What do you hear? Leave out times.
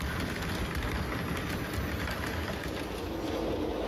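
HO-scale model train (a logging crane flatcar and a chocolate tank car) rolling along the track: a faint, steady running noise full of quick small clicks from the wheels on the rails.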